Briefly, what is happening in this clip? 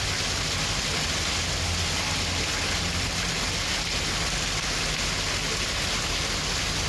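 Heavy rain falling steadily onto a pond and grass: an even, dense hiss with a few sharper drop hits.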